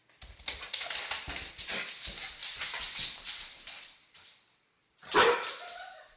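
A dog close to the microphone, with rapid rustly snuffling noise for several seconds, then one short loud bark a little after four and a half seconds in.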